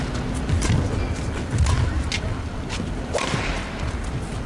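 Badminton rackets striking a shuttlecock in a rally: sharp cracks about a second and a half apart, a faint one at the start and two loud ones later, over a quiet arena hush.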